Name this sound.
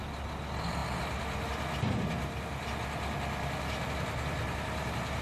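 diesel engine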